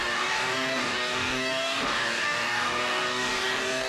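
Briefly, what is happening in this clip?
Formula One car's high-revving engine heard onboard. It comes off a corner and accelerates.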